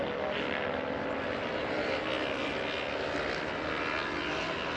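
Racing motorcycle engines, several at once, blending into a continuous drone whose pitch shifts slightly as the bikes accelerate and brake around the track.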